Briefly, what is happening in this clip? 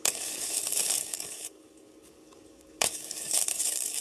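Electric arc welding in short runs.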